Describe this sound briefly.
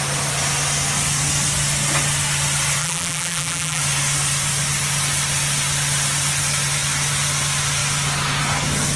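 Carpet-cleaning extraction wand in use: a steady loud hiss of suction through the wand as it is pulled across the carpet, over a steady low hum from the extraction machine.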